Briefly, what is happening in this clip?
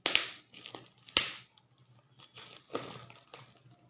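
Paper and plastic packaging crinkling as it is handled and unfolded, in about five sharp rustles with short quiet gaps between.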